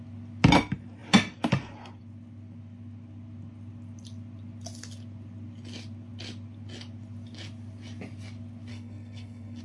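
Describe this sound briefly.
Chewing and crunching of crispy fried chicken, with small scattered crackles as the breaded coating is torn apart by hand, over a steady low hum.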